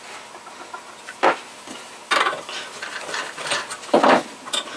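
A few sharp metallic clicks and clinks from a tap wrench being handled at a steel bench vise, with a loud one about one and a half seconds in and another pair around four seconds in, and fainter ticks between.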